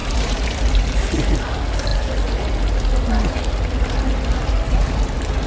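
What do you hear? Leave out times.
Water pouring from a street fountain's spouts into its basin, a steady splashing, with people's voices murmuring and low wind or handling rumble on the microphone.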